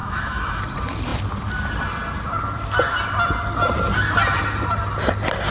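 Birds calling repeatedly in short honking calls, with two sharp clicks close together near the end as the loudest sounds.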